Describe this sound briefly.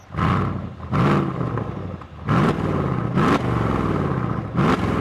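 Mercedes-Benz S500 Coupé (C217) 4.7-litre twin-turbo V8 through a MEC Design aftermarket exhaust in its loud 'Earthquake' setting. It starts with a loud flare that settles to idle.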